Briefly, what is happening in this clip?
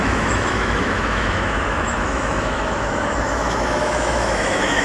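Cars passing on a road, tyre and engine noise.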